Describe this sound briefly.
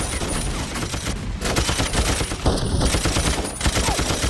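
Film shootout gunfire: several guns firing rapidly in a near-continuous fusillade, with a few brief lulls.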